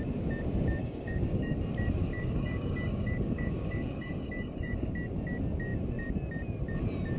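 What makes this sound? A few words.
variometer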